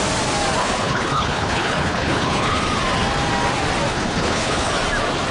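Surf breaking and washing steadily over a packed colony of Cape fur seal pups, with faint wavering pup calls heard through the water noise.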